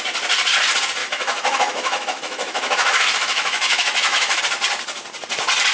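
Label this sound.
pencil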